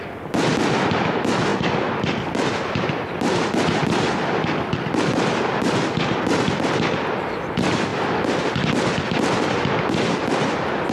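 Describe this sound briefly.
Fireworks display.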